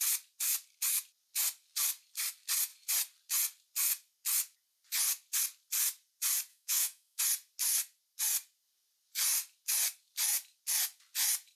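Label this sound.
spray can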